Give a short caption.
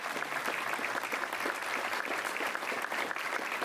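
Audience applauding in a hall: it breaks out all at once after near silence and carries on steadily.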